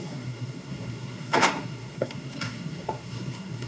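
A few light clicks and taps from small phone parts and tools being handled during an iPhone 4S teardown, the loudest about one and a half seconds in, over a steady low hum.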